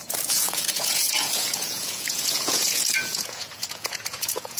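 Mountain bike pushed through dry grass and weeds: tyres and stems swishing and brushing, footsteps, and light metallic clicks and rattles from the bike, loudest in the first few seconds as it passes close by.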